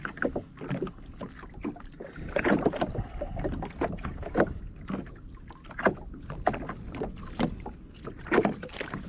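Small waves splashing and slapping irregularly against the hull of a Sea-Doo Fish Pro jet ski sitting on open sea.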